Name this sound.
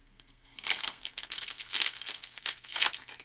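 card pack wrapper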